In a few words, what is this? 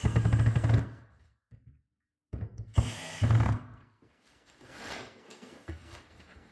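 power drill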